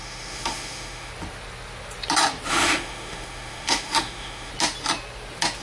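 Kitchen knife slicing pheasant back mushrooms on a thin plastic cutting board: a series of sharp taps as the blade cuts through and strikes the board, irregular and bunched together in the second half.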